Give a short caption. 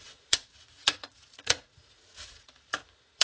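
Sharp plastic clicks at irregular intervals, some in quick pairs and runs: the plastic screen bezel of a Lenovo IdeaPad laptop being pressed along its edges so its clips snap into place.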